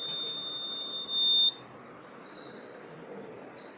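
Piezo buzzer on the health-monitor board sounding one steady, high-pitched beep that lasts about a second and a half, then cuts off.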